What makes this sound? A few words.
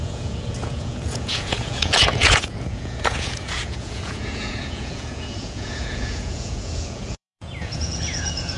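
handling noise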